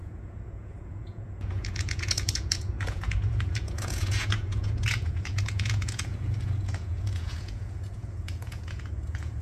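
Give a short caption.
A turtle's claws scratching and scraping on tatami matting as it crawls out from under a curtain, with fabric rustling. It comes in two bouts of scratching.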